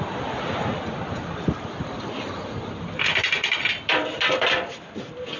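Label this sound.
chain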